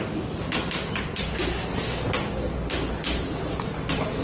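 Chalk tapping and scratching on a blackboard as an equation is written: about ten sharp, irregular taps, bunched in the middle.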